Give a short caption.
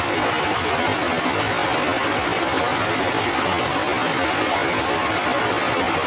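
Kacer air nestlings begging from the nest.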